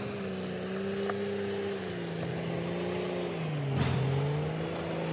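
Komatsu crawler bulldozer's diesel engine running under load as its blade pushes concrete slabs and dirt. The engine note sags about four seconds in, with a sharp knock, then recovers. The sound cuts off abruptly just before the end.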